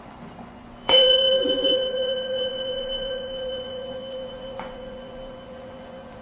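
A single struck bell, hit once about a second in, ringing on as a pure, steady note that slowly fades.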